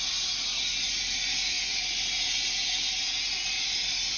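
Steady hiss of helium gas flowing through the fill hose into a high-altitude balloon as it is being inflated.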